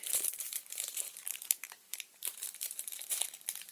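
Plastic wrapper of a trading-card pack crinkling as it is worked open by hand, in irregular crackles with a short lull about two seconds in.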